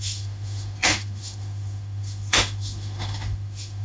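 Plastic coil cover being pressed and snapped onto a Garrett ACE 400i search coil: two sharp clicks about a second and a half apart, then a few fainter ones, as the cover's rim seats on the coil.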